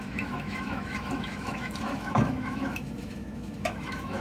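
A wooden spoon stirring milk into a butter-and-flour roux in a nonstick pot, a soft liquid stirring sound with small clicks, and one sharp knock about two seconds in.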